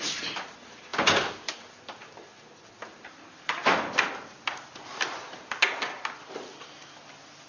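A heavy door bangs about a second in, followed by a run of quick footsteps on a stairwell.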